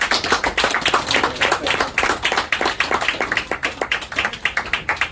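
Applause from a small audience: many individual hand claps that can be told apart, thinning out near the end.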